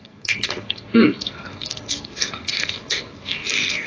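Close-mic eating sounds: biting into and chewing a crispy fried chicken wing, an irregular run of sharp crunches, with a brief vocal hum about a second in.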